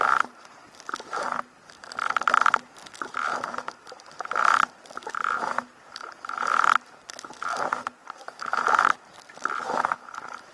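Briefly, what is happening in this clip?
Steady sea kayak paddling with a double-bladed paddle.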